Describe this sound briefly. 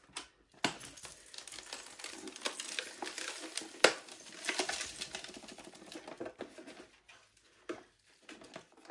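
Vacuum cleaner handled while switched off: scattered clicks, knocks and rustles with quiet gaps between them.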